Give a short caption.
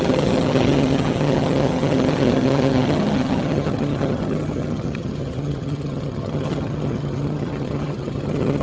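Pitts biplane's piston engine and propeller heard from inside the cockpit, running steadily at high power.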